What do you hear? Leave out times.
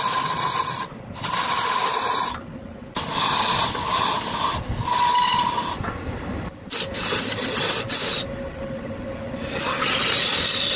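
Wood being worked on a spinning lathe: a rasping, scraping sound of tool or abrasive against the turning wood, in repeated spells that break off abruptly.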